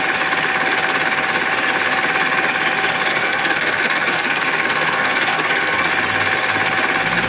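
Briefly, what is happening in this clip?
Home-movie film projector running with a steady, fast mechanical clatter and whir.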